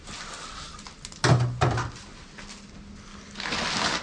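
Two dull thumps about one and a half seconds in, then rustling near the end as the camera is grabbed and handled close to its microphone.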